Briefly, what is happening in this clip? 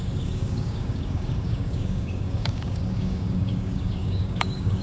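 Several songbirds chirping and singing in springtime woods.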